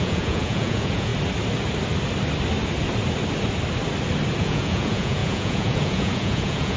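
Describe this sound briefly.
Steady rushing of a waterfall, an even noisy hiss of falling water.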